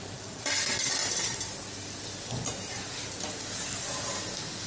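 A perforated metal skimmer (jhara) scraping and clattering against a metal kadhai as fried cauliflower pakoras are lifted from the oil. The loudest part is a burst of metal clatter a little under half a second in, followed by a few lighter clinks, with hot frying oil sizzling faintly underneath.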